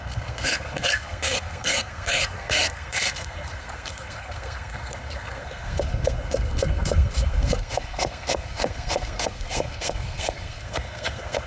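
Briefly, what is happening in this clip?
Knife working on a plastic cutting board.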